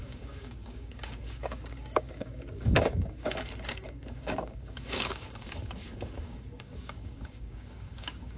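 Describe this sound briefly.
Shop background noise.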